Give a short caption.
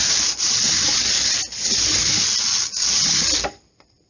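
Paint roller rolling emulsion onto a plastered wall, a rubbing hiss.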